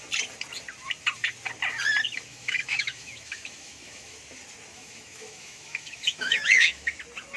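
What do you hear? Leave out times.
Budgerigars chirping and chattering in short, scattered bursts of high calls, with brief quiet gaps between them.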